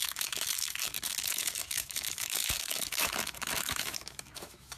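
Trading card pack's foil wrapper being torn open and crinkled by hand: a dense crackling full of small clicks that dies down about four seconds in.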